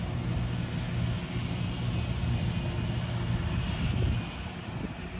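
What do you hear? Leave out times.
John Deere self-propelled forage harvester chopping grass, with tractors pulling silage wagons beside it: a steady engine drone with a low hum and the hiss of the chopped crop.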